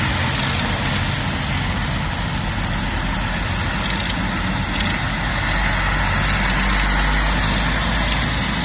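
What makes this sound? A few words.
truck engine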